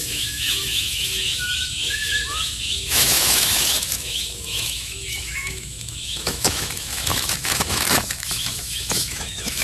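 Birds chirping and small repeated calls in woodland, with a burst of rustling about two and a half seconds in and scattered crackling and rustling through the second half.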